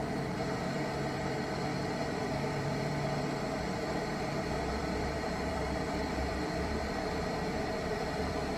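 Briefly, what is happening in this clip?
Gas brazing torch flame burning steadily with a continuous rushing hiss, brazing a capillary tube joint on a refrigerator line.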